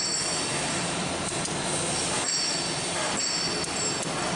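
Loud factory machinery noise: a steady rush with a high-pitched whine that cuts in and out every second or two, and a few sharp metallic clicks.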